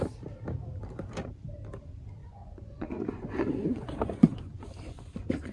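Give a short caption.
Cardboard box being handled.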